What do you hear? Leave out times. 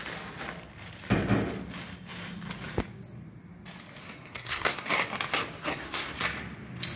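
Plastic courier mailer and plastic wrap crinkling and rustling as a parcel is opened by hand, with a few louder crackling bursts.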